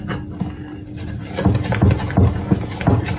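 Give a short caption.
Metal balloon whisk stirring thick batter in a ceramic bowl.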